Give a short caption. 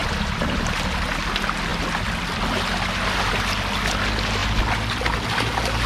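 Floodwater rushing across a road and over a fish-trap net, a steady wash of water noise with small splashes.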